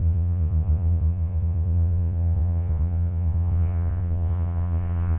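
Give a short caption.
Low, steady rumble of a formation of military helicopters flying past.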